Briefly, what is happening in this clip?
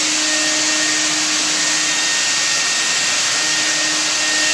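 Handheld electric disinfectant fogger running steadily, its motor and blower giving a constant whine over the hiss of the mist it sprays.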